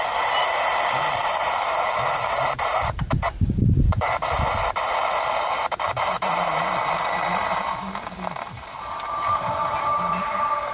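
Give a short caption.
Hiss and crackle from a portable TV's speaker tuned to a weak, fading analogue TV sound signal from a distant station, with faint broadcast audio breaking through now and then.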